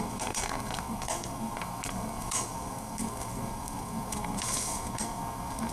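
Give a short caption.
Freezer paper being peeled slowly off a painted rock, giving a scatter of small, irregular crisp crackles as it lifts from the dried gel medium. A steady hum sits underneath.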